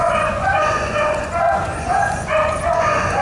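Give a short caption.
Beagles baying on a rabbit's track.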